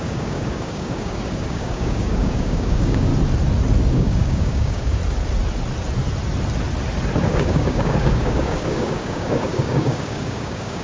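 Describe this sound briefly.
Steady rain with rolling thunder.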